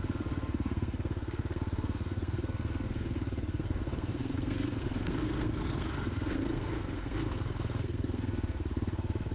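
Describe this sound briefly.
KTM 350 XC-F dirt bike's single-cylinder four-stroke engine running under load on a trail ride, the revs rising and falling with the throttle.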